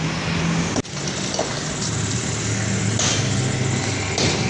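Masonry being smashed, with a few sharp blows and crashes of breaking brick over a steady low drone.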